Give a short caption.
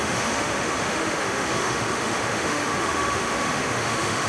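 Steady rushing machine noise with a faint steady whine.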